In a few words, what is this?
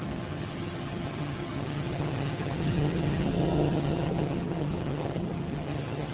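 thunderstorm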